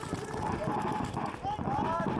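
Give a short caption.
Paintball markers firing in rapid strings, many shots overlapping, mixed with players and spectators shouting.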